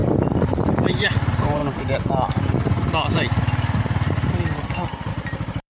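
Small motorcycle engine running steadily, with people's voices talking over it; the sound cuts off abruptly near the end.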